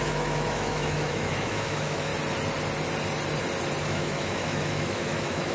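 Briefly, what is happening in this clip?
Baked-snack extrusion line machinery running.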